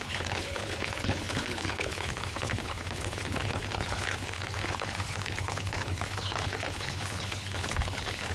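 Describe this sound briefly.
Steady rain falling, a constant hiss with many separate, close drop hits scattered through it.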